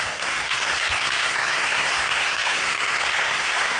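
Congregation applauding: a steady crowd of hand claps that starts at once and holds, easing off only at the very end.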